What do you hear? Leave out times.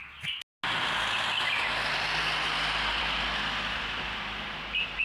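A small bird chirping in short bursts.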